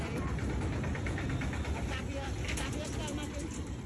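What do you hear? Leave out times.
Street traffic noise: vehicle engines running close by as a loud, steady low rumble, with people talking over it.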